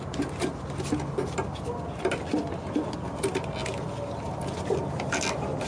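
Irregular light clicks, taps and rustling of plastic wiring and loom being handled and fitted in an engine bay, with two sharper clicks about two and a half and three seconds in.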